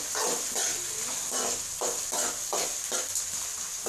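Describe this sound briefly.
Chopped onions and green chillies sizzling steadily in hot oil in an aluminium kadai.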